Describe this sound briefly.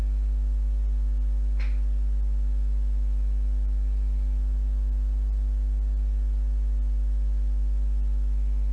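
Steady low electrical mains hum.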